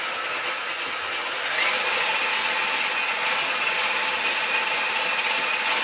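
Braun hand blender with its whisk attachment running in a stainless steel bowl, whisking flour, milk and baking powder into waffle batter. A steady motor whir that speeds up about one and a half seconds in, getting louder with a higher whine, then cuts off suddenly at the end.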